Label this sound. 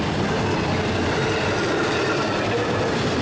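freight train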